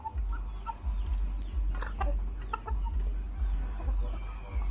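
Chickens clucking softly while they feed, with a few sharp taps as beaks peck rice from metal pots, over an uneven low rumble.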